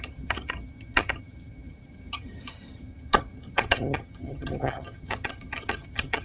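Irregular light clicks and taps from small hardware being handled and tightened with a screwdriver, with a few louder knocks about three and a half and four seconds in.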